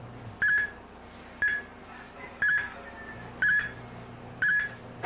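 Quartz watch analyzer's tester beeping, a short high beep about once a second, in the changed tone that goes with all of its LEDs flashing, its audible read-out of the watch circuit under the probes. Near the end there is a brief rustling burst.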